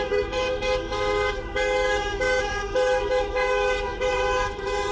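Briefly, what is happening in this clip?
Many car horns honking at once in a protest horn-blowing caravan, long held blasts and short toots overlapping without a break. Cars rumble past beneath the horns.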